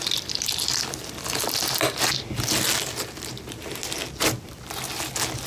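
Crunchy foam-bead slime crackling as it is squeezed and kneaded by hand, with a sharp pop about two seconds in.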